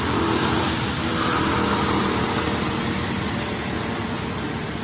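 Steady background hiss with a low, engine-like hum underneath that slowly fades.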